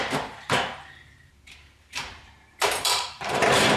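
Grill parts and a wire dishwasher rack clattering as the dishwasher is loaded: a few separate knocks, then a longer rattle near the end as the lower rack is pushed in.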